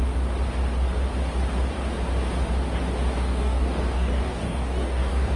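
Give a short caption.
Tour boat under way: a steady deep rumble with an even rushing noise of the engine and the water.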